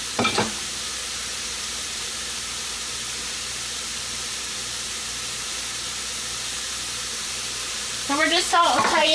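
Diced carrots, celery, onion and garlic sautéing in olive oil in an enamelled cast-iron pot, a faint steady sizzle. A voice starts near the end.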